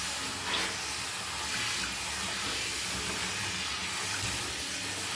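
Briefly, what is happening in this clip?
Water spraying steadily from a handheld shower head onto hair, rinsing out shampoo: an even hiss.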